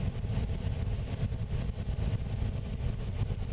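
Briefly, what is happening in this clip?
John Deere combine running steadily while harvesting standing corn, heard from inside the cab: a constant, unbroken engine and machinery drone.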